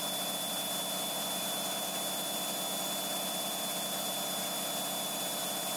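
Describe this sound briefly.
Samsung front-loading washing machine running a rinse-and-spin cycle set to 1000 RPM while standing on rubber anti-vibration pads: a steady mechanical hum with a thin, high whine held at one pitch.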